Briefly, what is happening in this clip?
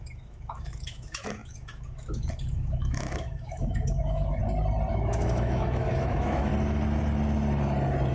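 Unladen Mitsubishi Canter light truck's diesel engine running on the move, heard from inside the cab, with many sharp knocks and rattles as it travels a rough road.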